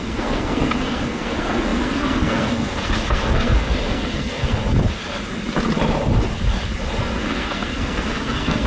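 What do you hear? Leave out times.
2021 Trek Slash 7 full-suspension mountain bike riding fast down a dirt flow trail. Tyres rumble steadily over the dirt, with many small clicks and rattles from the bike.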